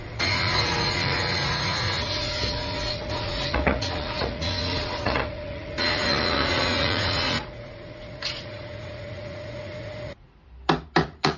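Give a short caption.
Table saw running, its steady motor hum rising into a loud cutting noise while walnut strips are fed through the blade and dropping back between passes.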